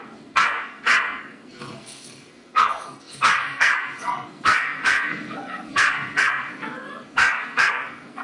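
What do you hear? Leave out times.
Yorkshire terrier barking at a cat on the television.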